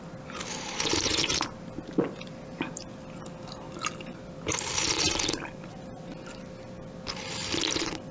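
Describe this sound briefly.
Slurping spicy jjamppong broth from a large spoon.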